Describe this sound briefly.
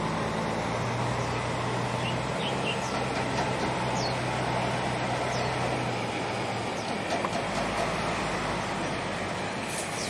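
Steady engine rumble over a constant outdoor noise, with the engine's low tone shifting in pitch a few times.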